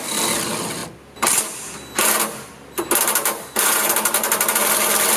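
Cordless impact driver with a 5/8 socket hammering loose a rear bumper mounting bolt. It runs in several short bursts, then a longer rapid rattling run of about two seconds in the second half.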